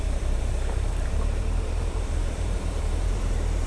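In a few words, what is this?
motorcycle engine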